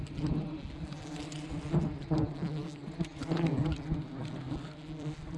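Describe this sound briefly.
Swarm of honey bees from a wild hive buzzing in a steady hum, with scattered clicks and knocks over it.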